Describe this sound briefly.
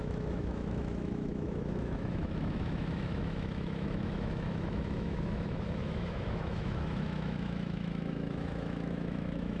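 Sodi rental kart's small engine running at speed on track, heard from on board the kart.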